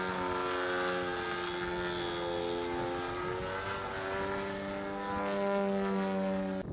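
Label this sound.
RC airplane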